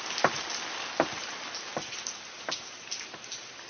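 Light rain falling steadily, with single drops splashing every second or so. Faint.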